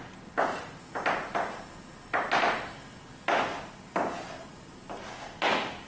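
Chalk on a blackboard: a series of sharp taps and short strokes, about one or two a second, as lines are drawn.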